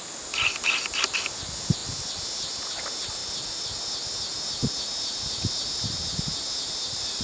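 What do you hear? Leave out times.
Insects calling: a steady high-pitched drone.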